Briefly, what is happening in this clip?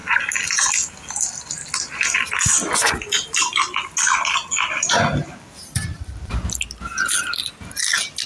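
Chewing of rice and mutton curry with crunching bites of raw cucumber.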